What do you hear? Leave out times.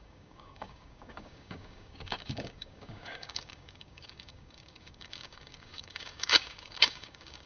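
Hands working with small parts and tools.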